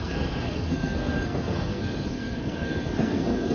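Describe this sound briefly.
Autorack freight cars rolling slowly past on jointed track: a steady rumble of steel wheels on rail, with a thin, steady high-pitched tone running above it.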